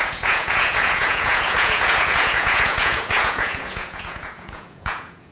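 Audience applauding: clapping starts just after the start, holds for about three seconds, then thins out and fades over the next two. One single sharp sound follows near the end.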